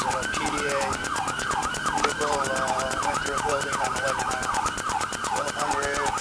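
Police car siren in yelp mode: a fast rising-and-falling wail, repeating about three times a second without a break.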